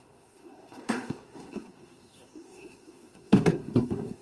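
Scythe swishing through weeds and grass: one stroke about a second in and a quick run of two or three strokes near the end. A bird coos faintly between them.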